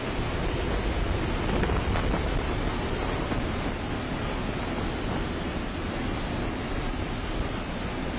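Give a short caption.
Loud, steady rush of wind and engine noise inside a military transport plane's cabin with the jump door open, the slipstream buffeting the microphone.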